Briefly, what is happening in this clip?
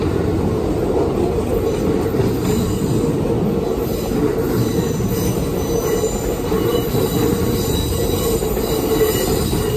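Amtrak Superliner double-deck passenger cars rolling past close by: steel wheels rumbling on the rails with several high steady squealing tones.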